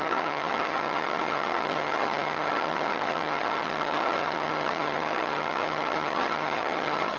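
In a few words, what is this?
truck engine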